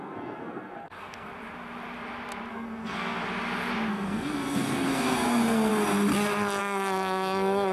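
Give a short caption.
Small hatchback rally cars (Ford Fiesta, Renault Clio, Citroën Saxo) driven hard one after another on a tarmac stage. Each engine revs high, drops with each gear change and lifts off for corners.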